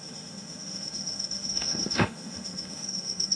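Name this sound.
cricket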